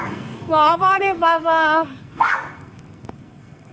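Small German Spitz dog barking and whining: a short bark at the start, a longer wavering whine broken into several pieces, then another short bark.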